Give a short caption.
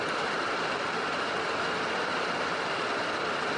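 Steady rain falling, a constant even hiss with no let-up.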